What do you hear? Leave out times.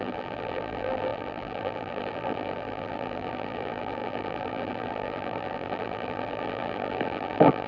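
Sony ICF-2010 shortwave receiver giving a steady hiss of band noise and static while tuned upward through the 4.5 MHz range in AM, with faint tones coming and going.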